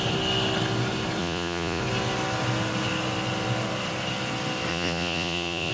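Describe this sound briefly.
Homemade CNC milling machine cutting under flood coolant.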